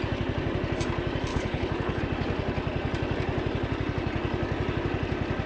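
A 13-horsepower lawn tractor engine running at idle in high gear, an even, rapid putter that holds steady as the tractor creeps forward.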